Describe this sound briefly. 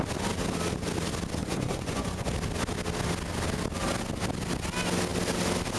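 Towing motorboat's engine running steadily under wind buffeting the microphone and the rush of its wake.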